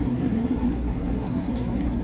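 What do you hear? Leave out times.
Diesel engine of an Alexander Dennis E200 Dart single-deck bus heard from inside the saloon, running under load, its pitch rising and falling as the bus accelerates and changes gear, over a steady road rumble and interior rattles.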